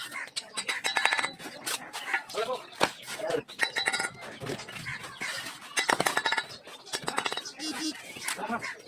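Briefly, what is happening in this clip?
Bricklaying: a steel trowel clinking and tapping against bricks as they are bedded into mortar, many short sharp clinks, with voices in between.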